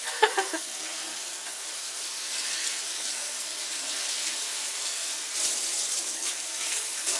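Water spraying steadily from a newly installed rain shower head and falling into the tub. About half a second in, a brief sharp pitched sound rises above the spray.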